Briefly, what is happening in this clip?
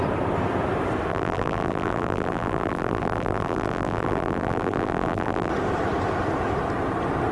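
Steady low rumble of a passing bulk carrier's engine, with water noise along its hull. A few faint bird calls, from gulls or waterfowl, come through now and then.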